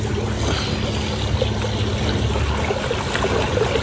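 Water rushing and gurgling along the hull of a moving canoe, over a steady low hum from its electric motor.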